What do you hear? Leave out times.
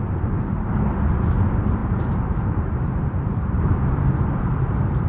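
Steady low rumble of wind on the microphone on the deck of a sailboat under way.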